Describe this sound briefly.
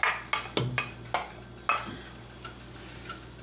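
Wooden spoon scraping and knocking cooked rice out of a ceramic bowl into a pot of soup.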